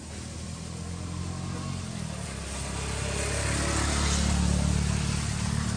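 A motor vehicle engine passing by off-camera, growing louder to a peak about four and a half seconds in, then starting to fade.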